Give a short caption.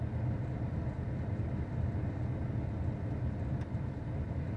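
Steady low rumble of engines from road traffic and construction machinery, with no single event standing out.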